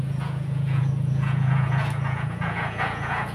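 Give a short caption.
A steady low motor hum, with irregular crackly noises over it.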